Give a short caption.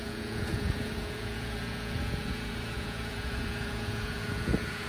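Suzuki Carry mini dump truck's engine idling steadily.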